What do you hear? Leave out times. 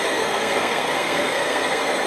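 Optimus 111 paraffin stove's roarer burner running steadily.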